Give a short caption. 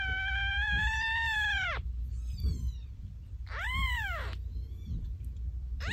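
Young Persian kittens mewing: four high-pitched mews, a short one.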